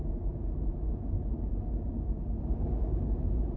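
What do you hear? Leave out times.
Steady low rumble of a car driving at road speed, tyre and engine noise.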